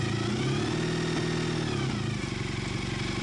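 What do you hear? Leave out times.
Honda VF1000 V4 motorcycle engine starting and idling steadily.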